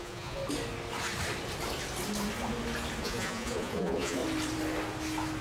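Water sloshing and splashing in an inflatable paddling pool as a child moves about underwater, with a few sharp splashes and a louder flurry of splashing about four seconds in.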